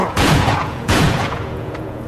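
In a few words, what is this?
gunshot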